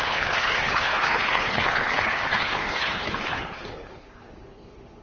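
Audience applauding, many people clapping, the applause dying away about four seconds in.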